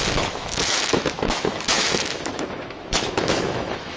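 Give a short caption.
Fireworks going off nonstop: aerial shells bursting.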